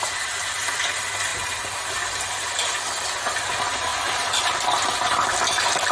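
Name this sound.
frying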